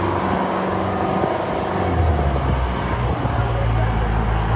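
Truck engine running as it drives along a flooded street, its note dropping about one and a half seconds in and rising again near the end, over a steady hiss.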